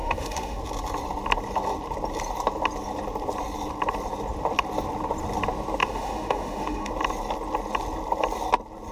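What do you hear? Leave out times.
Bicycle ride on a city street: a steady low rumble of tyres on asphalt and wind, with many small clicks and rattles from the bike going over bumps.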